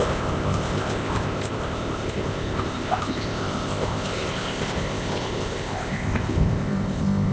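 Street traffic noise with a nearby vehicle engine running, its steady low hum growing stronger about halfway through.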